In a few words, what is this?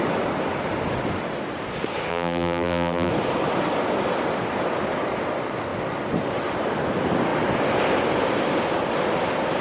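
sea waves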